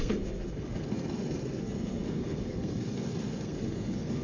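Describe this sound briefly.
Silence.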